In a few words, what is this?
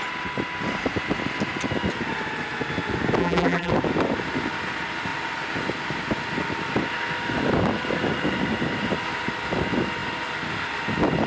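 truck engine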